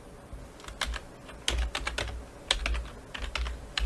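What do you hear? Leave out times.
Typing on a computer keyboard: irregular key clicks in short runs with brief pauses, as a new unit is entered into an army roster.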